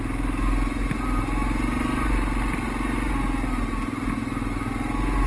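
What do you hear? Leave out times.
ATV engine running steadily under load as the quad climbs a rocky hill trail, with a low rumble throughout.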